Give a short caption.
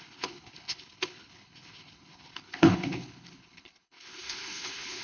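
Banana pieces deep-frying in hot oil: scattered crackles and pops over a faint sizzle.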